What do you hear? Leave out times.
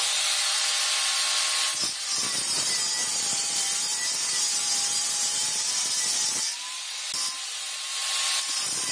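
Angle grinder with a cut-off disc cutting through a steel rod. The motor's whine sags in pitch as the disc bites and recovers as it eases off.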